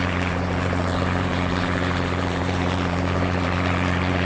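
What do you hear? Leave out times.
A light piston-engined helicopter running steadily at hover power: a constant engine drone with the whirr of the rotor, holding one pitch throughout.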